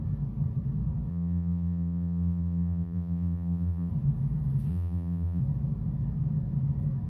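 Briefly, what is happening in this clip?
A steady low hum runs throughout.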